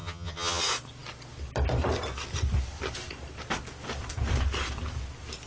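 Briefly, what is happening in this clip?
A person slurping up a mouthful of budae jjigae noodles in two quick draws.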